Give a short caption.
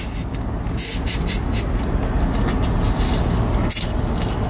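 Steady low hum inside a car cabin, the engine or ventilation running, under the sounds of someone eating. A paper burger wrapper is handled, with a few short sharp crinkles.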